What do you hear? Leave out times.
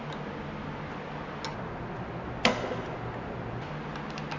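Metal-on-metal clicks and knocks from a spanner on an ER32 collet nut and its holder on a stopped lathe.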